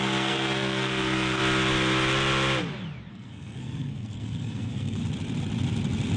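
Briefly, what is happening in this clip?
Heavy Modified pulling tractor's several supercharged engines running flat out under load.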